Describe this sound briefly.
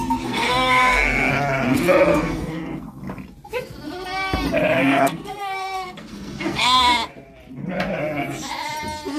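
A flock of sheep and lambs bleating, with many overlapping calls coming one after another, each with a wavering pitch.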